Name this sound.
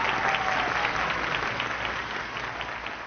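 audience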